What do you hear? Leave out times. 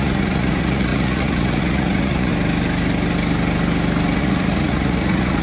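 A motor running steadily with a constant low hum, over an even rushing noise.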